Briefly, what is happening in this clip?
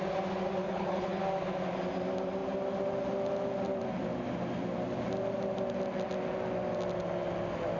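DJI Phantom quadcopter's motors and propellers buzzing loudly in flight, heard close from a camera mounted on the drone. The buzz is steady and multi-toned, its pitch dipping and rising a few times as the throttle changes.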